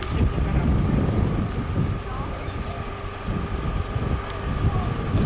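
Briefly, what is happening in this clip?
Wind buffeting a handheld camcorder's microphone, an uneven low rumble that rises and falls in gusts, over a faint steady high whine.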